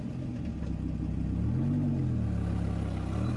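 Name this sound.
car engine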